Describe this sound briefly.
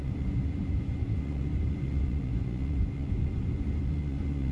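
Cabin noise inside a Boeing 737 descending on approach: the steady rumble of the engines and airflow.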